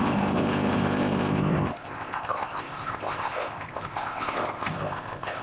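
Mud Skipper mud motor on a pirogue running at a steady drone, cutting off abruptly about one and a half seconds in. After that, fainter irregular sloshing of shallow water as a hunter in waders wades and drags the pirogue through flooded reeds.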